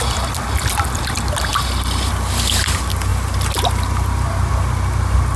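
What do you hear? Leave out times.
A hooked fish being played in: water splashing and trickling at the surface, with scattered clicks and ticks of handling over a low steady rumble.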